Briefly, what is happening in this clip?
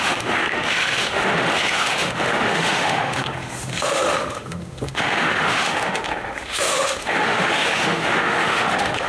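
Freshwater snails being washed by hand in a plastic basin of water: shells clattering and grinding against each other with water sloshing, and many sharp clicks of shell on shell.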